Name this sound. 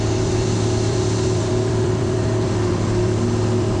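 tractor engine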